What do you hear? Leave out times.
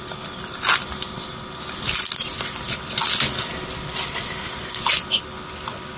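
Red-footed tortoise biting and tearing at leafy greens: about four short crunching rips.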